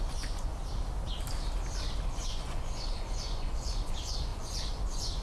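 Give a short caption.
Young blackbird begging for food.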